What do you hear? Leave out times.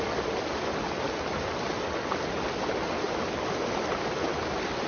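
Rushing water: a steady, even hiss with no rise and fall.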